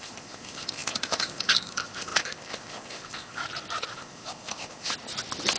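Beagle panting in quick, short breaths, with a few sharp clicks in the second half.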